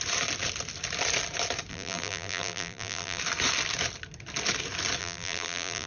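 Clear plastic wrapping crinkling in irregular flurries as it is pulled off a fabric clutch purse, loudest about halfway and again near the end.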